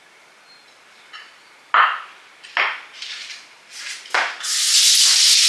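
Kitchen utensils knocking against dishes three times, a second or so apart, then about a second and a half of hissing noise.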